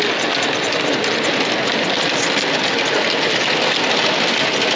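OO gauge model goods train running along the layout, its wheels clicking on the track, over steady background noise.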